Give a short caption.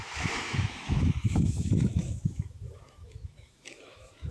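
Wind buffeting the phone's microphone in irregular gusts.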